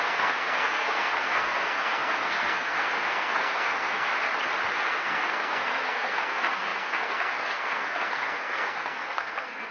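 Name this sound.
applause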